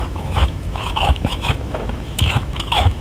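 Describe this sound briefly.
Shaved ice being chewed: quiet, irregular crunching made of many small crunches.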